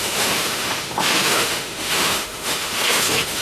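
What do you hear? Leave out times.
Clear plastic wrapping and bubble wrap crinkling and rustling as hands unwrap a package, louder and softer by turns.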